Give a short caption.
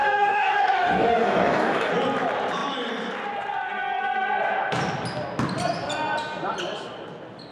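Volleyball being played in a large, echoing gym: sharp smacks of the ball being hit by hands and striking the floor, several times through the rally, under continual shouting from players and spectators.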